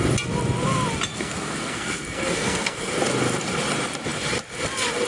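Street traffic noise: the engines of passing vehicles, loudest at the start and then easing off.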